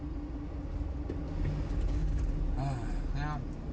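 Steady low rumble of engine and road noise inside a moving vehicle's cab, with a constant hum running underneath.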